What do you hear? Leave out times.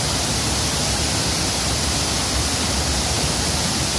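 Waterfall pouring into its pool: a steady, unbroken rush of falling water.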